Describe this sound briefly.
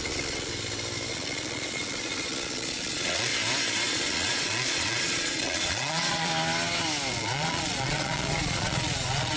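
Two-stroke chainsaw revved up again and again, its engine pitch rising in short sweeps.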